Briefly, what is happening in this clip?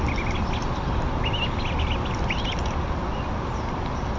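A flock of month-old Indian Runner ducklings peeping.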